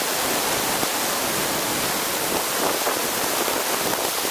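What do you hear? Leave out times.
Grey Mare's Tail waterfall.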